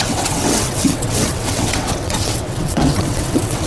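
Cardboard box flaps being pulled open and handled: scattered rustles, scrapes and a few small thumps of cardboard.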